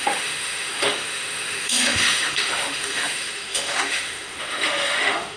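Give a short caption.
Spatula stirring jute leaves in a little water in a kadai.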